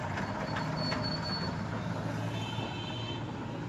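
Steady rumble of passing vehicles, with a thin high squeal from about half a second in to nearly two seconds and a brief shrill sound around three seconds in.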